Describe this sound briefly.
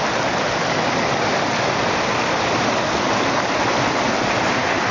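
Mountain stream cascading down a narrow channel between boulders: a steady rush of falling and splashing water.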